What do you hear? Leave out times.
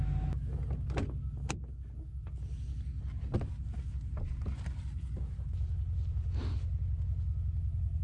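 Pickup truck engine starting.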